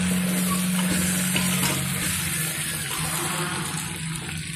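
Potatoes and chickpeas sizzling in hot oil in a pressure cooker while a steel spoon stirs ground spices through them, with a steady low hum underneath. The sizzle grows fainter toward the end.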